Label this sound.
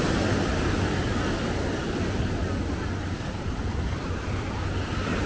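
ocean surf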